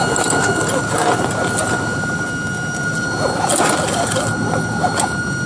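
Electric drive of a 1/10 scale RC crawler truck whining at a steady pitch as it crawls slowly under load, with scattered clicks and crunches from the tyres and the log trailer over wood chips and a wooden ramp.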